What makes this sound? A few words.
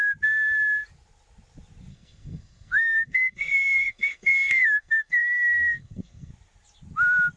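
whistling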